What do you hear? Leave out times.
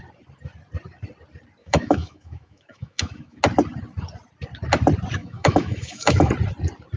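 Handling noise close to the microphone: irregular taps and knocks of fingers on the phone.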